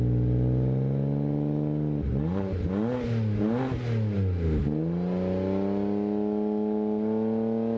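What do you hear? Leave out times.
BMW 335i (E93) turbocharged inline-six through an aftermarket HE'ART exhaust, heard at the quad tailpipes.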